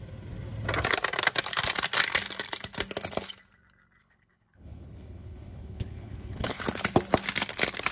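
Hard plastic toy car cracking and snapping under a slowly rolling car tyre, in two stretches of dense crackling split by a short silent gap, with a low rumble of the tyre before each.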